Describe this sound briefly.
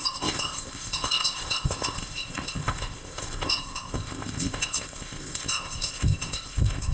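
Livestock bells on a moving flock clinking and ringing in irregular bursts, with a few dull thumps among them.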